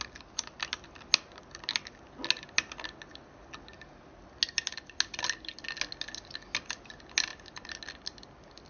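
Metal spoon clinking against ice cubes and a glass tumbler while stirring an iced drink and setting ice into it: irregular sharp clinks, some close together.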